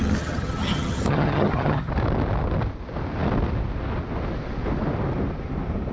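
Royal Enfield Thunderbird 500 single-cylinder engine running as the motorcycle is ridden, with wind buffeting the microphone.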